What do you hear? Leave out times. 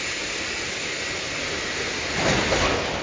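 Metro car's sliding doors closing: a loud hiss.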